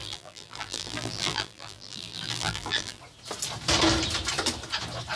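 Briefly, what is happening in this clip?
Keklik partridges (Alectoris) calling with rapidly repeated short notes while a male courts a hen, with several loud bursts of wing flapping.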